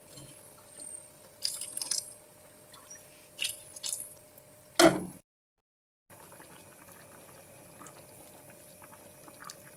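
Risotto simmering in broth in a frying pan: faint bubbling and popping. A few louder clicks and knocks come in the first half, the loudest about four and a half seconds in, followed by a brief total dropout in the sound.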